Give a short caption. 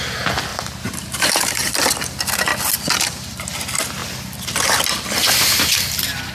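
Thin dry kindling sticks clicking and knocking together in irregular sharp taps as they are laid crosswise into a log-cabin fire stack, with some fabric rustling.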